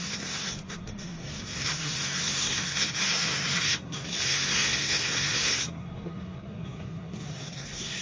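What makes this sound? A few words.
TIG welder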